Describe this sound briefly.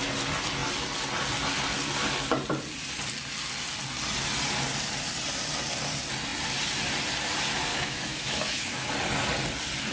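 Food frying in a pan with a dense, steady sizzle and a few sharp clicks.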